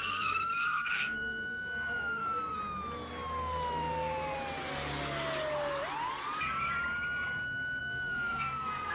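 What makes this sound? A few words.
police siren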